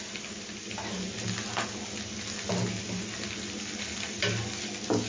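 Moringa leaves frying in oil in an aluminium pan on a gas stove: a steady sizzle with a few faint light clicks.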